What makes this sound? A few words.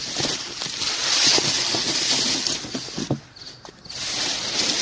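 hiss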